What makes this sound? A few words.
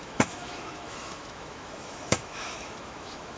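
walking staff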